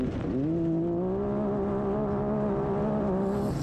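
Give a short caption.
Side-by-side UTV engines running hard under race throttle, the pitch climbing and dropping again and again as the machines speed up and slow.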